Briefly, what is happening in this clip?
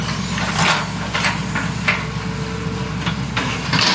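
Two hydraulic excavators' diesel engines running steadily under load while they dredge.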